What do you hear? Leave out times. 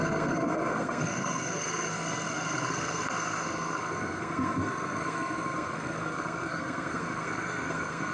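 Scuba diver breathing through a regulator, heard underwater.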